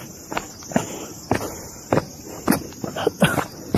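Footsteps walking on a path of stone steps, about two steps a second, each a short tap or scuff of a shoe on stone and grit.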